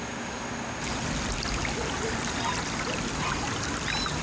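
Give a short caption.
Shallow river running over rocks, a trickling, bubbling rush with many small high splashes.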